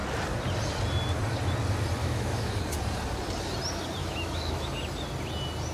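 Outdoor ambience of motor-vehicle traffic: a low steady rumble, strongest in the first few seconds, with short high chirping calls scattered through it.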